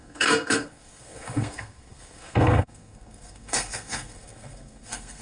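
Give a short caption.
Kitchen handling sounds while an apple is cut into slices with a knife over a glass plate: scattered sharp clicks and knocks of the knife, plate and bowl at uneven intervals.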